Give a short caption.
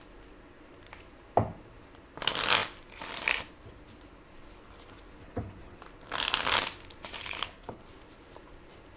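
A deck of oracle cards being shuffled by hand.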